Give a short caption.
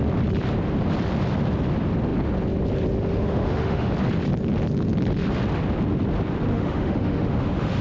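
Motorcycle engine running while riding, its note drifting up and down with throttle and speed, under steady wind rush on the microphone.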